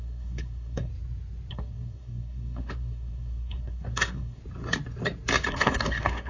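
Screwdriver backing small screws out of a clock case: faint, irregular light clicks and ticks of metal and tool, a few at a time at first and busier near the end, over a low steady hum.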